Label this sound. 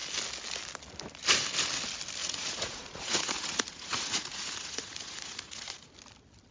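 footsteps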